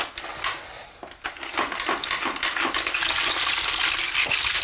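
Cooked mussel shells clicking and clattering against each other and the metal pot as they are stirred with a skimmer. A few scattered clicks, then a dense rapid clatter from about two seconds in.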